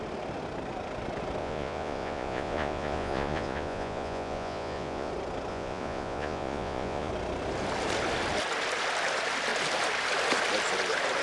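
Steady outdoor noise of a flooded road with a low vehicle-engine rumble underneath. From about seven and a half seconds in, it gives way to a louder, brighter, even rush of floodwater.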